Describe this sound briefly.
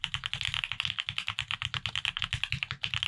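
Steady fast typing on a Mode65 custom mechanical keyboard with lubed Gateron Ink Black linear switches, a POM plate and GMK keycaps: a dense stream of key clacks.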